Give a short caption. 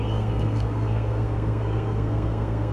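Steady low background hum with faint high chirps in two short spells, and a light click or two of a die-cast toy car being handled.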